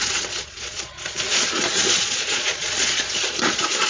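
Plastic wrapping crinkling and rustling as a bagged laminator is handled and lifted out of its foam packing, with one sharp knock about three and a half seconds in.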